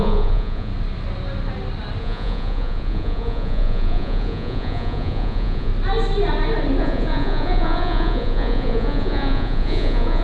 新營客運新營站, Xinying Dist. - In the lobby of the passenger station
At the passenger terminal, Traffic sound, Station broadcasting
Xinying District, Tainan City, Taiwan, 31 January, 15:27